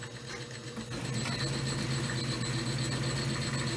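Atlas 618 six-inch belt-driven bench lathe switched on and turning in reverse. Its motor and spindle run up over about the first second, then run with a steady hum. A single click comes about one and a half seconds in.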